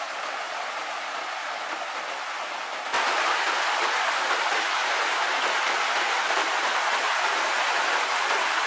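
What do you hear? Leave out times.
Water rushing down a small rocky river cascade as a steady rush.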